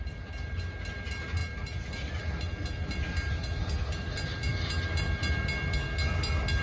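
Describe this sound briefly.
Freight train cars rolling past a grade crossing: a steady low rumble of wheels on the rails.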